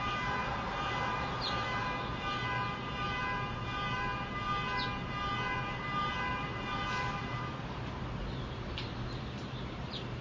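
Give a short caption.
Steady low city hum.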